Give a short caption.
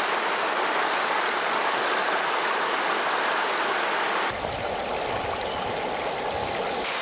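A small stream running steadily over a rocky bed.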